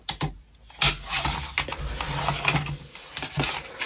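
Sliding paper trimmer cutting a clear plastic sheet. A sharp click about a second in as the cutter head goes down, then about two seconds of steady scraping as it runs along the rail, with small clicks of the sheet being handled before and after.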